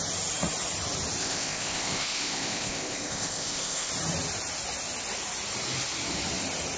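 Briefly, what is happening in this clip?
Carpet extraction wand hissing steadily as it is worked across the carpet, spraying and sucking up cleaning water.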